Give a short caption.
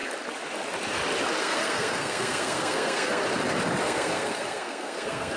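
Sea surf.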